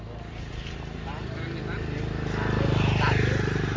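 A motorcycle engine passing close by, growing steadily louder to a peak about two and a half seconds in, then easing slightly.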